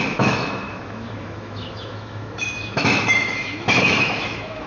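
Sharp knocks, each ringing briefly: a pair near the start and a second cluster about three to four seconds in. Faint high chirps come between them over a steady background.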